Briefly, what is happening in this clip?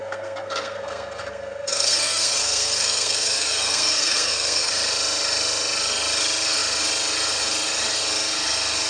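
Axminster slow-speed bench grinder running with a steady hum while a skew chisel in a jig is ground against its wheel.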